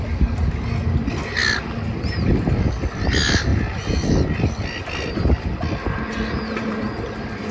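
A bird calling three times, short rough calls about a second and a half apart in the first half, with a couple of faint thin chirps later, over a low steady rumble of wind on the microphone.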